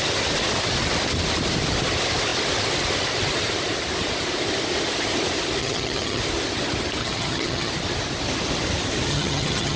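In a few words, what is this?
wind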